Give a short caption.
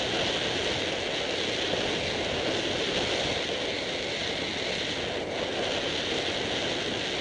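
Steady rushing noise of wind over the microphone of a camera on a moving off-road vehicle, with the vehicle rolling along a dirt track underneath.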